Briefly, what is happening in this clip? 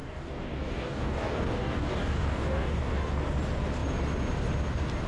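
Outdoor street ambience.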